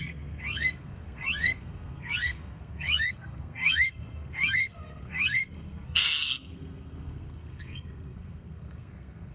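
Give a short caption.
Rose-ringed (Indian ringneck) parakeets squawking.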